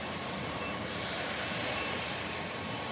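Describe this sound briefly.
Metalworking workshop machinery running.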